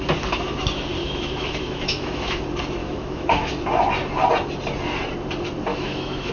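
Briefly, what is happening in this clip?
A spoon clinking and scraping against a metal cooking pot and a bowl as chili is dished out.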